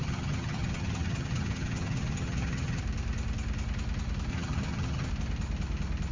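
A sailboat's inboard marine diesel engine idling steadily with a rapid, even diesel clatter.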